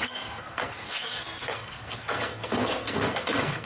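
The steel bar of a Harbor Freight manual tire changer clanking and scraping against the changer and an aluminum rim as it is levered around the tire bead. It makes an irregular run of sharp metallic clinks and knocks, some of them ringing briefly.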